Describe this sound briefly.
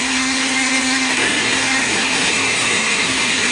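Xiaomi Vacuum Mop Pro 2 Plus robot vacuum running at turbo suction while mopping a parquet floor: a steady motor hum with airy fan noise.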